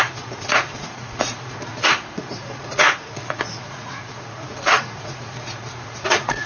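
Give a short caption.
Chef's knife slicing through a carrot and knocking down on a wooden cutting board.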